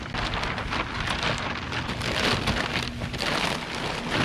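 Heavy plastic shipping wrap crinkling and crackling as it is handled and pulled away from the cardboard-wrapped kayak.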